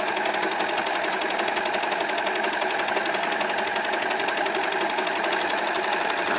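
Serger (overlock sewing machine) running at a steady speed, stitching along a fabric edge with a fast, even mechanical whir.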